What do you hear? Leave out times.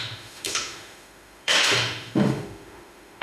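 Craftsman half-inch drive click torque wrench tightening a wheel lug nut and clicking each time it reaches its set torque.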